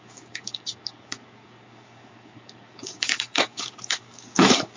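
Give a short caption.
Crumpled packing paper being handled and unwrapped.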